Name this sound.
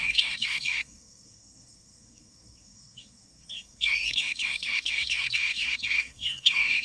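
bee-eater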